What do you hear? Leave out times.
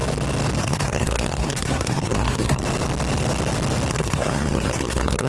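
Radial engine and propeller of a WACO open-cockpit biplane running steadily in cruising flight, heard under heavy wind rush on the microphone.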